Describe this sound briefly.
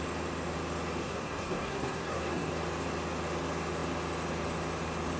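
Wood-Mizer portable band sawmill's engine running steadily at an even speed, with no change in pitch or level.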